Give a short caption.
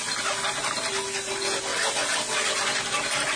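A whisk scraping and stirring against a skillet as milk is whisked into a browned flour roux.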